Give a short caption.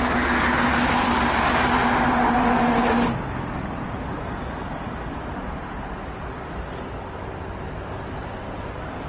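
Airbus A321 jet engines running at taxi power, a steady whine and rumble.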